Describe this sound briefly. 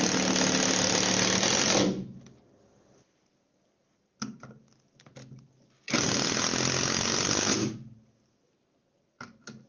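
Catpower 4226 cordless impact wrench driving long screws into a pine stump.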